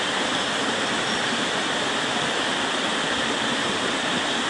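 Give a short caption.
Water of a shallow, rocky forest stream flowing over stones, a steady rush.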